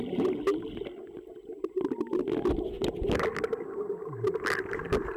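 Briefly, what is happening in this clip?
Swimming-pool water heard by a camera microphone dunked under the surface.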